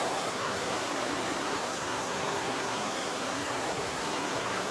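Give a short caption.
Creek water rushing and foaming over a rocky bed inside an arched tunnel: a steady, unbroken rush.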